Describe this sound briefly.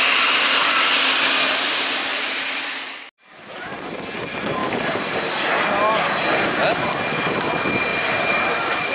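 Jet engines of a SWISS Bombardier CS100 (A220-100) taxiing close by, its Pratt & Whitney geared turbofans giving a steady loud rush with a faint whine.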